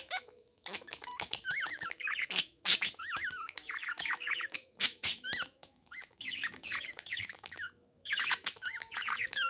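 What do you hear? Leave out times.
Budgerigar chattering and warbling at its reflection in a mirror, in quick broken runs of squeaks, chirps and scratchy notes with short pauses, and a few sharp clicks.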